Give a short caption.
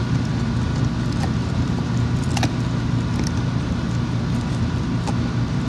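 A pit bull gnawing a bully stick, with a few irregular clicks and crunches from her teeth over a steady low hum.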